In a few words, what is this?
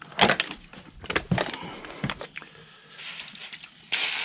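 brazing torch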